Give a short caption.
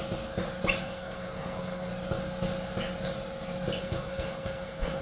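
Marker tip squeaking and tapping on a glass lightboard while writing, a few short sharp squeaks.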